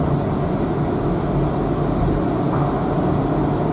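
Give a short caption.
A car driving slowly through a ferry's enclosed vehicle deck, heard from inside the car.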